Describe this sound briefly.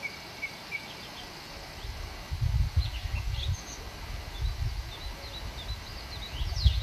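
Small birds chirping and calling in short scattered notes over a faint steady outdoor hiss.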